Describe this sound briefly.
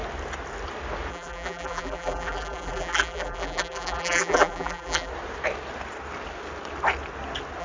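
Close-miked eating sounds of someone eating rice and dal by hand: wet chewing, mouth clicks and smacks.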